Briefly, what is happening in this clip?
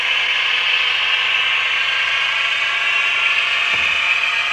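A model train's electric motor and gearing whirring steadily as a model diesel multiple unit runs along the track.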